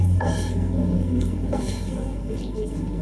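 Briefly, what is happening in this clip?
Wooden spatula pushing stir-fried okra and shrimp out of a metal pan onto a plate of rice: soft scrapes and light clicks of wood and food against the pan.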